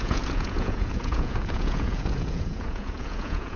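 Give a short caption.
Mountain bike riding fast down a dirt flow trail: continuous wind rumble on the microphone and tyre noise, with scattered knocks and rattles from the bike over bumps.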